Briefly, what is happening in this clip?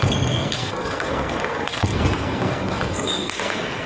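Table tennis rally: the celluloid-type plastic ball clicking sharply off the paddles and table at irregular intervals, over the steady background din of a busy sports hall with other tables in play.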